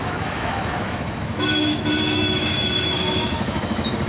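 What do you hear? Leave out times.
Busy outdoor fair ambience: background voices and traffic noise that grow louder, with vehicle horns tooting several times.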